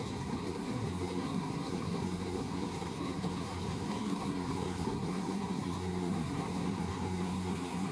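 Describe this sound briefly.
Kubota rice combine harvester running steadily under load as it cuts rice, its diesel engine giving a steady low drone over dense machine noise.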